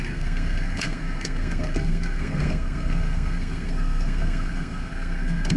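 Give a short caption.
Fishing boat's engine running steadily, with sharp knocks now and then as skipjack tuna are jerked out of the water on poles and land on the deck.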